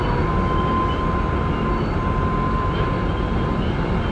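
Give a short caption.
Union Pacific diesel-electric locomotives lugging a manifest freight train: a steady heavy rumble, with a thin steady whine and short, broken higher squeals above it.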